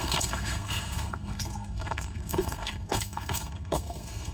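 A small plastic winter fishing rod being picked up from the floor beside an ice hole: a few sharp clicks and knocks amid light rustling. The sharpest click comes about three seconds in.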